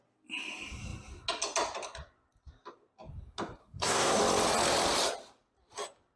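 A tool working a golf cart windshield's mounting bolt loose: a few scattered clicks and knocks, then a loud steady run lasting just over a second near the middle, then one more click.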